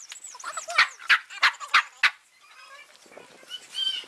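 Dog barking: a quick run of short, sharp barks, about three a second, fading out around the middle.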